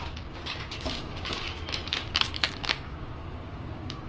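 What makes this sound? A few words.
plastic wrapper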